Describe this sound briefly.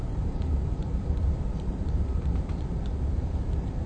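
Steady low rumble of road and engine noise from a car cruising on a highway, heard inside the cabin as a dashcam records it, with a few faint clicks.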